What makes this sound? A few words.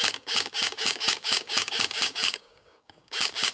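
airsoft gun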